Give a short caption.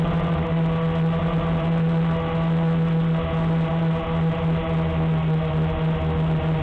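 Blade 350 QX quadcopter's four brushless motors and propellers whining steadily in flight, heard very close and loud from the camera mounted on the craft.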